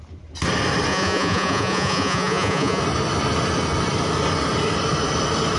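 A hose-fed gas torch lights with a sharp click about half a second in, then its flame hisses steadily while heating the brass fitting on a copper pipe for soldering.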